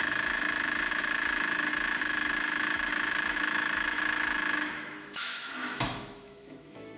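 Dot-peen needle marking head (Markator MV5 needle marker) stamping text into a metal plate: a steady, rapid rattling buzz of needle strikes that stops about four and a half seconds in. About half a second later comes a sharp click and a short falling whoosh.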